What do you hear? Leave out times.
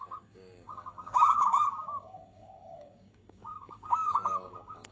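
Zebra dove (perkutut) cooing: phrases of quick, clipped notes repeated several times.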